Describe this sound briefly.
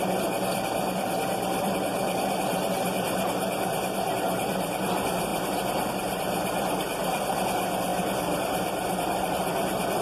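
Electric motor of a kite-line winding machine running steadily, spinning a spool as it winds kite line, with an even hum.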